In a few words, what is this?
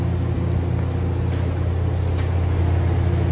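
goat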